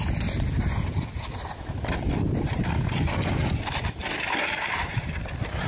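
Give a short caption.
Footsteps of a person walking on grass and a paved path, with wind and handling rumble on a phone's microphone.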